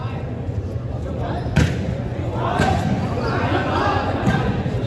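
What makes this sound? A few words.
volleyball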